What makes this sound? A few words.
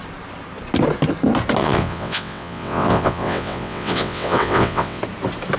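cordless drill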